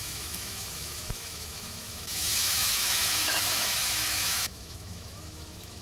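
Onion-tomato masala frying in oil in a metal kadhai, with a spatula stirring and scraping it. About two seconds in, a splash of water hits the hot oil and the sizzle turns much louder for a couple of seconds, then drops back suddenly.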